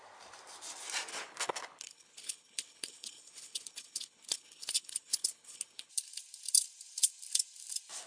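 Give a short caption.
Chef's knife slicing through crisp-skinned roast pork belly on a plastic cutting board.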